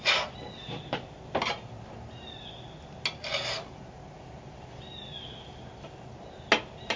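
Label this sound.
spatula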